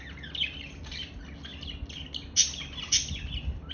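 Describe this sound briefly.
Budgerigars chattering with rapid, high chirps and squawks, with bursts of wing flapping.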